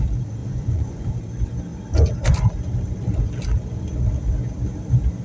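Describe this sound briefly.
Car driving through town streets: a steady low rumble of road and engine noise.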